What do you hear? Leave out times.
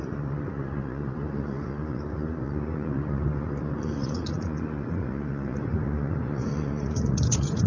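Fishing tackle being handled.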